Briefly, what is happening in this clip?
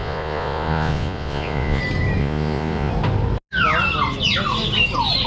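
Busy market street noise with a steady low rumble. After a brief cut, caged parrots squawk loudly: many overlapping shrill calls that sweep quickly up and down in pitch.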